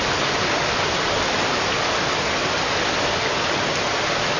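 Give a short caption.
Steady rain falling on a parking lot: an even, unbroken hiss.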